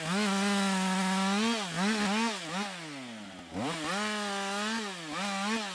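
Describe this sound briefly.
Husqvarna 562 XP two-stroke chainsaw limbing a felled conifer: the engine revs up and drops back over and over in quick succession as branch after branch is cut.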